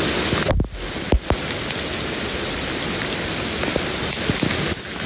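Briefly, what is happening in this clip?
Steady rain falling on a lake, an even hiss, with a few sharp clicks and knocks of fishing tackle.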